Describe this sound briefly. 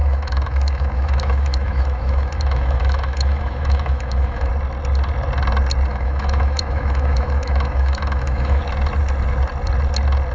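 Wind rushing over a handlebar-mounted GoPro's microphone on a road bike at speed: a loud, steady, buffeting rumble.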